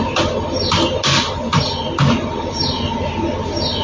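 Computer keyboard keystrokes, about six separate clicks in the first two seconds or so, as a patient name is typed in. Behind them a bird chirps repeatedly in short falling notes, over a faint steady hum.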